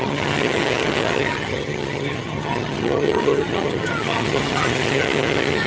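Calm sea water lapping and sloshing close to the microphone, with wind on the microphone, swelling a little about half a second in.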